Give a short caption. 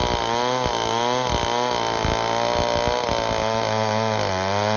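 Large chainsaw in a chainsaw mill ripping lengthwise through a big coast fir log, its engine running hard under load.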